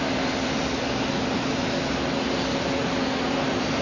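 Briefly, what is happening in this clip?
Steady, even rush of jet engine noise with a constant low hum from an Airbus A380 taxiing at idle power.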